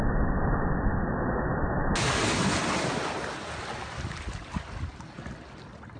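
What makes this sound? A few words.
water splashing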